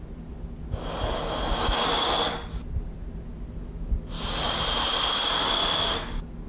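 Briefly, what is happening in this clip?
Latex balloon being blown up.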